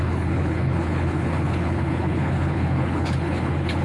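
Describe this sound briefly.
Steady cabin noise of a jet airliner in climb: a constant low drone with an even rush above it, unchanging throughout.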